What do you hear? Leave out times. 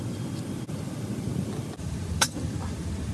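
Metal carburetor parts clicking a few times as they are handled and taken apart over a steady low background.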